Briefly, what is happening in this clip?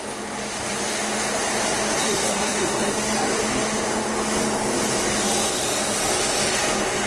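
Ride noise of a moving passenger train heard from on board.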